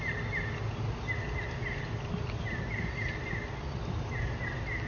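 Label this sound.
animal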